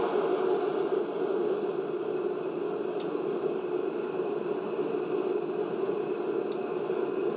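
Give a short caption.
Melting kiln firing with a steady, even roar while a flux-glazed crucible heats inside it.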